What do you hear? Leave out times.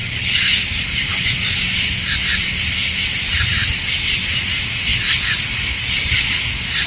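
A steady chorus of night insects, a dense high chirring made of many rapid short pulses, over a low steady hum.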